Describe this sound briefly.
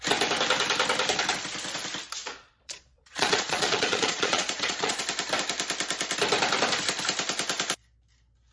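GameFace Battlemaster electric AK-47 airsoft rifle firing on full auto in two long bursts: a fast, even rattle of shots.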